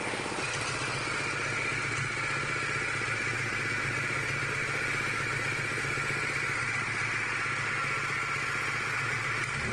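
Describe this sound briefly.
Horizontal paddle feed mixer running, its drive and gearbox turning the agitator through a load of feed in a steady mechanical drone.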